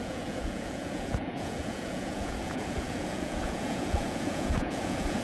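Spring water rushing and churning along a stone channel as one steady noise. A couple of brief low knocks come near the end.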